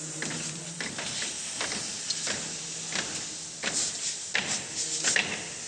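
Irregular knocks and taps, a few of them sharp and louder, over a faint steady low hum.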